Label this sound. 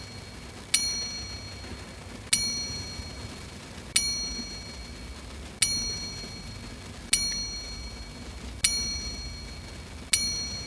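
chime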